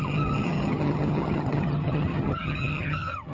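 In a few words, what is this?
screaming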